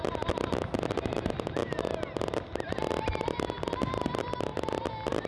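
Fireworks crackling densely, many sharp pops a second without a break, with thin whistling tones sliding up and down and holding over the crackle.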